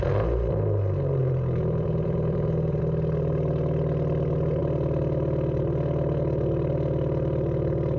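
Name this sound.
car exhaust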